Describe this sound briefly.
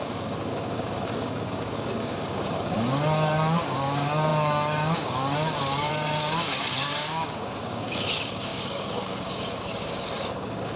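Homemade bench circular saw ripping a mahogany plank lengthwise.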